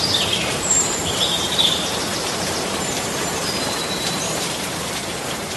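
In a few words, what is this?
bird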